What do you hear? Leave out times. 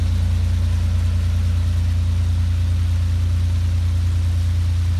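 Lifted Jeep's engine running at low revs under light throttle as it crawls up a wet rock ledge.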